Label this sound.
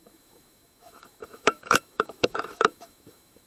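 air rifle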